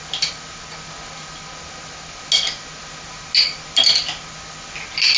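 An open-end steel spanner and other metal parts clinking against the milling machine's iron table and tailstock: about five separate sharp metallic clinks, the loudest a little past the middle and near the end.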